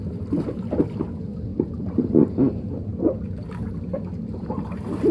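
Water sloshing and splashing in a shallow inflatable paddling pool as a child ducks under and moves about, in irregular short splashes over a steady low rumble.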